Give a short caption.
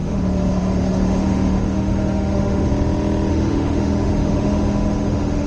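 Engine of a 1978 Honda CG 125, a single-cylinder four-stroke, running under way.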